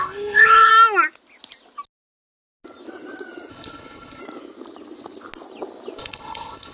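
A domestic cat meowing: one long meow lasting about a second and a half, its pitch dropping at the end. A few sharp clicks follow later over faint background noise.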